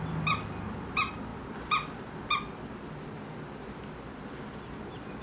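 A dog biting a plush squeaky toy, making it squeak five times in a steady rhythm about two-thirds of a second apart, stopping about two and a half seconds in.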